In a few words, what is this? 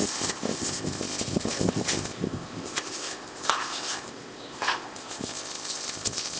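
plastic wrapping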